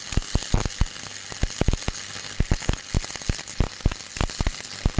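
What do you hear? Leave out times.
Stick (arc) welding on steel angle.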